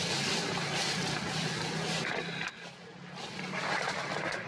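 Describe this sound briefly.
Dry leaf litter rustling and crackling with irregular crunches and sharp clicks as a macaque walks and forages over it, over a steady low hum.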